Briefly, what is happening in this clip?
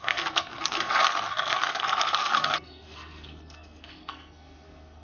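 Ice cubes clinking and rattling against the sides of a glass mason jar as an iced matcha latte is stirred.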